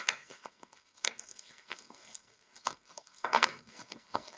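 Plastic bubble wrap being squeezed and crinkled in the hands, giving a run of irregular sharp crackles and pops.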